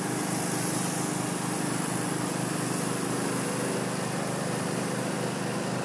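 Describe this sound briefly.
Hot-water pressure washer's engine running steadily at full speed, with the hiss of hot water spraying from a flat surface cleaner onto concrete.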